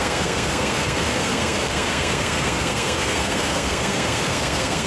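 Waterfall rushing steadily over rocks into a pool, a loud even roar that cuts off suddenly about five seconds in.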